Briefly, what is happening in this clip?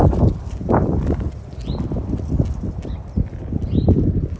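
Footsteps of a person and a dog walking on a concrete sidewalk, an uneven run of soft low steps and scuffs.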